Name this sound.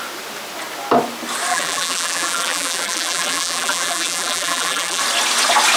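kitchen faucet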